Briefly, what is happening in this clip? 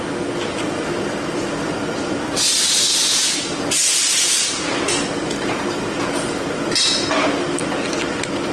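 Steady mechanical drone with a constant hum.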